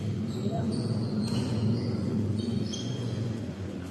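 A basketball being dribbled on a wooden indoor court, with short high-pitched squeaks several times and players' voices in the background.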